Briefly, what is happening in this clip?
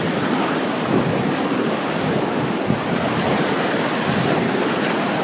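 Small waves washing up on a sandy beach, the surf hiss swelling and easing in slow surges, with a breeze blowing on the microphone.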